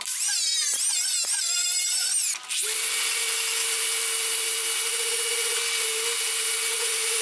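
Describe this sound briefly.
Angle grinder working the rusty steel of a cleaver blade.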